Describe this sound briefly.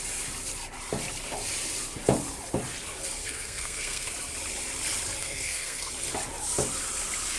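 Water running from a grooming tub's hand sprayer onto a wet dog and splashing into the tub: a steady hiss.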